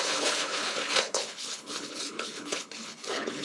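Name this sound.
safety razor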